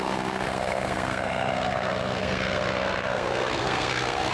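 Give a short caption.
Bell CH-146 Griffon military helicopter, a twin-turbine Bell 412 type with a four-bladed main rotor, flying past overhead with a steady rotor and turbine drone.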